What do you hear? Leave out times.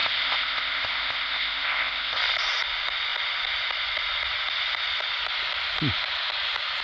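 Radio static from a ghost-hunting radio device.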